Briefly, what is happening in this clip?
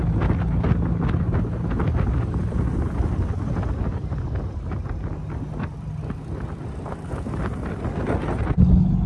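Jeepney's diesel engine running under way, heard from inside the open-sided passenger cab.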